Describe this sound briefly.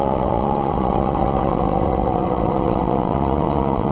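Predator 670cc V-twin engine of a Yerf Dog 3203 go-kart running under way.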